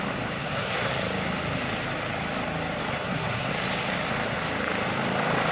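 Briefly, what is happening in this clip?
Eurocopter EC135 helicopter running on the ground ahead of lift-off. Its twin turbines whine and the main rotor and Fenestron tail rotor turn, growing steadily louder as it runs up.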